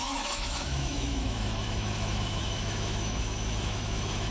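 Mercruiser 5.7 L small-block Chevy V8 marine engine hot-starting: it catches at once and settles into a steady idle. A faint steady high tone sounds above the engine.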